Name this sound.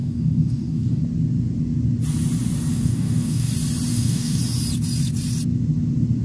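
paint sprayer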